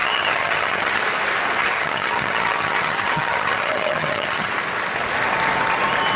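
Large arena crowd applauding steadily, with a few voices calling out above the clapping.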